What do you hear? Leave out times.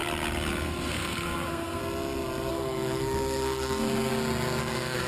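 SAB Goblin 700 radio-controlled helicopter flying, its motor and rotor blades making a steady whine.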